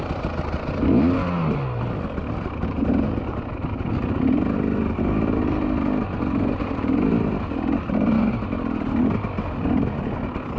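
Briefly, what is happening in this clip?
Two-stroke 300 cc enduro motorcycle engine being ridden hard over rough ground. The revs rise and fall constantly in short blips and longer pulls, with some clatter from the bike.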